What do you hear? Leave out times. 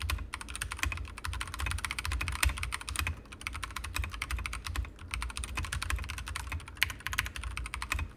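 Akko 3108 V2 full-size mechanical keyboard being typed on quickly: a dense, continuous clatter of keystrokes.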